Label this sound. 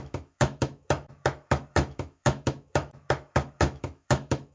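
knocking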